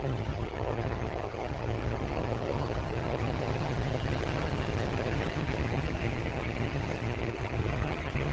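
Strong gusty wind rushing through leafy trees, a steady hiss of tossing leaves, with wind buffeting the microphone as a low rumble.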